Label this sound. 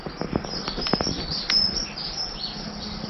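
birds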